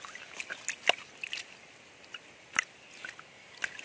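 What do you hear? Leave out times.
Shallow water in a drying stream pool sloshing and splashing in short, scattered bursts as hands grope through it for stranded loaches.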